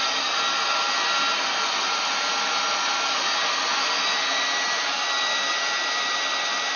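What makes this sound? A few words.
hair dryer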